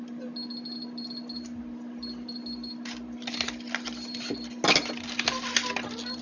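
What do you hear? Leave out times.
Kitchen appliance keypad beeping.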